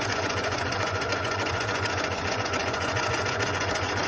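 Domestic electric sewing machine stitching steadily at a fast, even rate, with an embroidery foot fitted and the feed dogs dropped for free-motion embroidery.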